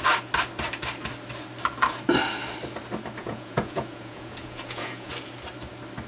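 Small hand-handling noises on a work mat: fingers rubbing and scraping, with scattered light clicks as a circuit board and small screws are set down.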